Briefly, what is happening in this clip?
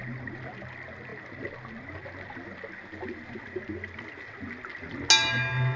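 Intro soundtrack under the title cards: a held drone fades out into a quieter, shifting noisy texture.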